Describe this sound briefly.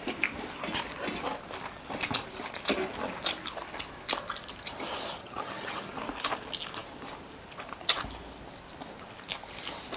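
Close-up eating sounds: chewing and biting, with irregular crunches and mouth clicks.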